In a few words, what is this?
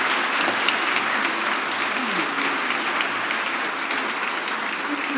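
applause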